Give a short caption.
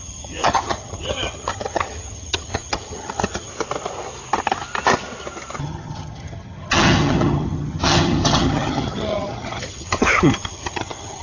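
Skateboard wheels rolling and rumbling on a mini half-pipe, with repeated clacks and thumps of the board.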